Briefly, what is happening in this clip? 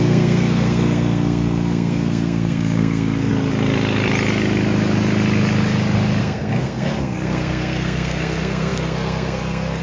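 An engine running steadily with a low hum.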